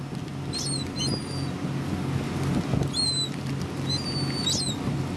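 Gulls giving short, high-pitched squeaky calls several times, over the steady low hum of a sightseeing boat's engine and wind on the microphone.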